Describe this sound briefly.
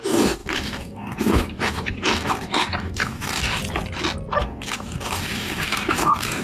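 Close-miked crunching and chewing as crispy battered fried chicken is bitten into and eaten, with many irregular crackles of the crust.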